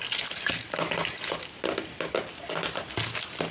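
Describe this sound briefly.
Metallic foil gift wrap crinkling and crackling as hands crumple and pull it open around a small box. The crackles come in irregular clusters, fairly faint.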